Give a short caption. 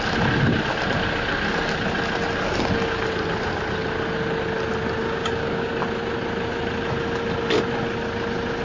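A vehicle engine idling with a steady hum.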